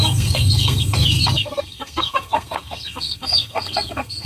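Chickens clucking in bamboo coops, a run of short repeated calls. Under them a steady low hum drops out about one and a half seconds in and comes back near the end, while the clucking carries on more faintly.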